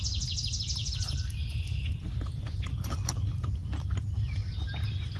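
A songbird sings a fast trill of quick, repeated down-slurred high notes for about two seconds, then a shorter chirping phrase near the end, with faint scattered clicks underneath.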